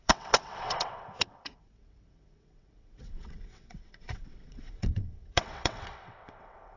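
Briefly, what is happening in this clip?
Pistol shots fired from inside a vehicle's cab out of the driver's window.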